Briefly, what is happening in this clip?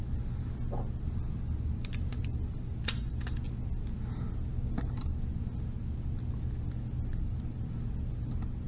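Light metal clicks and clinks of tools and parts as a shift arm is fitted and its bolt tightened with a ratchet wrench on a Harley five-speed transmission.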